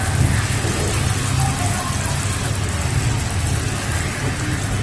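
Thin masala gravy bubbling at a boil in a frying pan, a steady fine crackle of bursting bubbles, with a low steady hum underneath.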